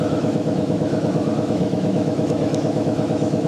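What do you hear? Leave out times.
A piston air compressor runs with a steady pulsing hum.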